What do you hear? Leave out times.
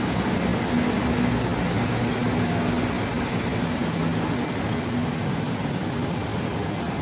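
Steady road traffic noise from vehicles passing on a busy city street.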